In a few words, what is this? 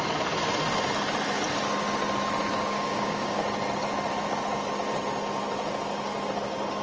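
excavator engine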